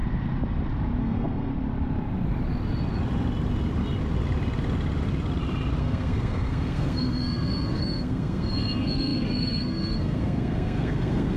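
Riding a motorcycle on a wet road: a steady rush of wind over the microphone mixed with the bike's running engine. A few short high whistling tones come through in the middle.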